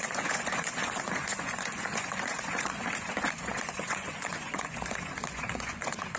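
An audience clapping: many hands applauding in a dense, steady patter.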